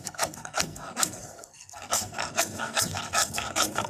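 A flat steel scraper blade scraping and prying delaminating fiberglass off a boat deck in short, sharp strokes, a few a second, with a brief pause about one and a half seconds in. The glass is lifting off in strips because it was poorly bonded.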